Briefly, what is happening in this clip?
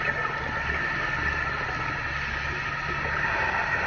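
Steady low engine hum carried through the water, over an even hiss of underwater noise, as heard from below the surface.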